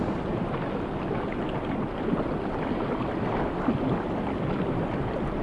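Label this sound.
sea water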